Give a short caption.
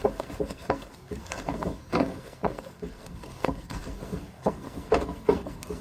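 Silicone spatula stirring and scraping in a stainless steel pot of bubbling caramelised sugar for honeycomb toffee, with a light sizzle.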